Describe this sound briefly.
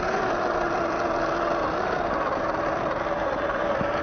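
WPL C24 RC truck's small brushed electric motor and gearbox whining as it drives, the pitch wavering up and down with the throttle.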